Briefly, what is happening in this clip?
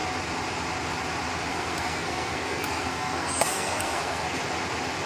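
Steady rumbling noise of an indoor badminton hall.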